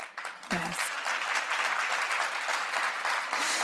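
Audience applauding: scattered claps at first, filling into steady, dense applause about a second in.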